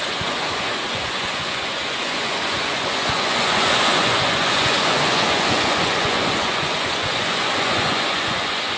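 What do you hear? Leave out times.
Shallow surf washing in over wet sand at the water's edge.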